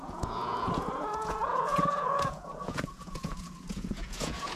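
Domestic chickens calling. One long, drawn-out call lasts for about the first two and a half seconds, then it goes quieter with a few faint clicks.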